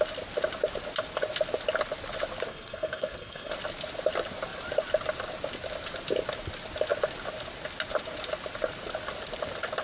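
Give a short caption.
Underwater ambience picked up by a camera in a waterproof housing.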